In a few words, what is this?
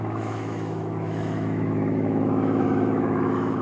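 aircraft engine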